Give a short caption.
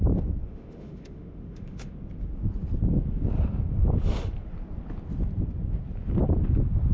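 Wind buffeting the microphone in uneven gusts, a low rumble that swells and drops, with scattered sharp clicks from handling the line and rod.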